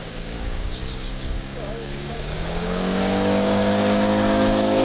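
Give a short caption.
The engine of a large radio-controlled scale model Fairchild PT-26, opened up for the takeoff run.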